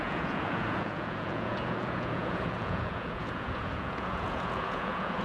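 Airbus A380-841 airliner's four Rolls-Royce Trent 970 turbofan engines and airframe noise heard close by as the jet flares and touches down on the runway: a steady, loud rushing noise with a low hum under it.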